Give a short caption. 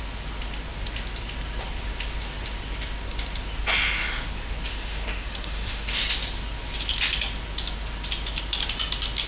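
Typing on a computer keyboard: irregular runs of quick key clicks.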